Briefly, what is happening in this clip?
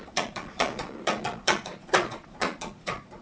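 3D-printed plastic verge-and-foliot escapement ticking.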